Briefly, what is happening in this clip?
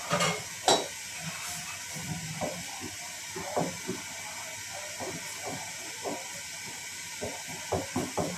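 Steady hiss of a gas stove burner under an aluminium pot of dal.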